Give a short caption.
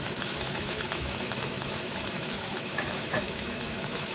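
Bok choy sizzling in a hot carbon-steel wok as it is stir-fried.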